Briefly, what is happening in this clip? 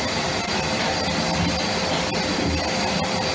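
Cylinder vacuum cleaner running steadily with a constant whine as it is used on a floor, with a few short knocks scattered through.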